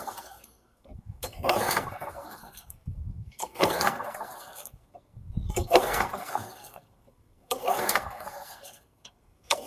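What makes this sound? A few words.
lawn mower engine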